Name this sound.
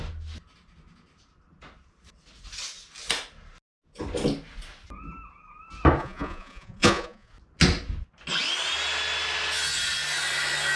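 circular saw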